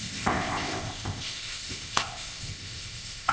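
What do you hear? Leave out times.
Chopped bacon, onion and garlic sizzling steadily in a frying pan, cooking in the bacon's own rendering fat with no oil added. A utensil stirs through them, with scrapes and a few sharp clicks against the pan.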